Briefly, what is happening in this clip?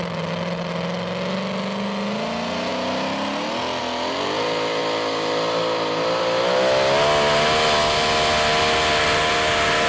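The supercharged engine of a modified two-wheel-drive pulling truck revs up and runs at full throttle under load as the truck pulls the sled.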